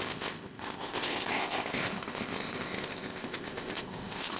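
Box cutter slicing through packing tape and cardboard on a shipping box: a scratchy cutting noise for a couple of seconds, then a few light clicks near the end.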